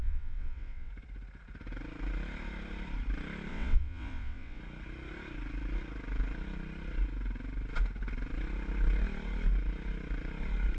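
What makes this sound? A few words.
dirt bike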